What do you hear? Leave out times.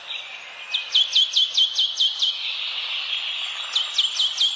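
Forest wildlife sounds.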